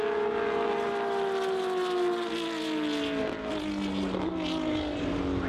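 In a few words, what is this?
race car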